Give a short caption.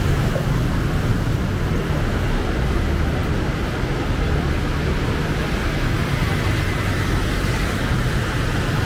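City street ambience: a steady low rumble of passing road traffic under a general haze of street noise.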